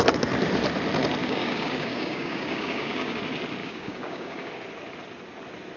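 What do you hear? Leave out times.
Gauge 1 live steam model locomotive running past close by on garden track.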